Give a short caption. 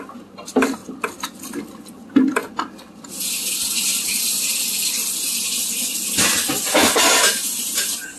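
Kitchenware being handled: a few light knocks and clicks of a can and dishes.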